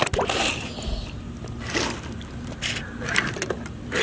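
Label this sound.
toy cars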